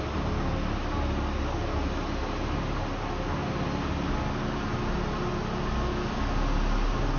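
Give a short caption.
Jet engine noise from an arriving Boeing 737-800 with CFM56 engines.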